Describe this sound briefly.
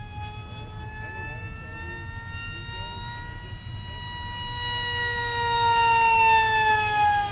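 Electric RC jet flying by: its brushless in-runner motor and small APC pusher propeller make a high whine.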